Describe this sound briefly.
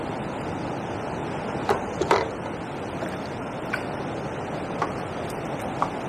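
Steady rushing of water pouring over a river weir, with a few short, light clicks scattered through it.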